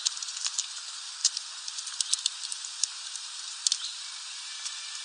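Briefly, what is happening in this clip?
Irregular sharp clicks and cracks of European greenfinches and a common chaffinch husking black sunflower seeds on a feeder tray, with a few faint short high chirps.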